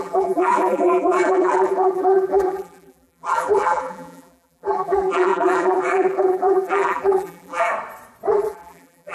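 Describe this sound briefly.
Dogs barking and yelping at a mountain lion in repeated bouts.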